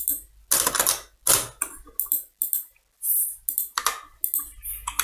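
Computer keyboard being typed on: a dozen or so short, irregular keystrokes with brief pauses between them.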